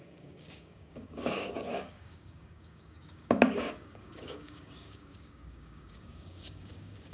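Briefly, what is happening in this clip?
Workbench handling sounds: a short scraping rustle.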